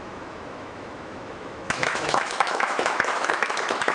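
A steady hiss, then about two seconds in a room full of people suddenly breaks into loud applause, many hands clapping at once.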